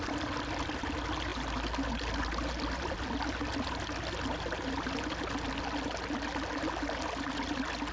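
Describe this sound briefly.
Water running and trickling over granite paving stones into a shallow stone-paved pool, a steady rush.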